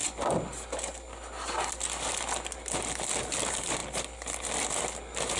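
Thin clear plastic bag crinkling in irregular crackles as it is handled and pulled off a plastic model-kit sprue, loudest about half a second in.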